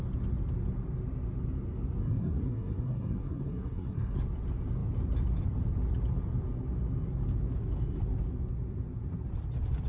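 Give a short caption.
Car cabin noise while driving: a steady low rumble of engine and tyres on the road.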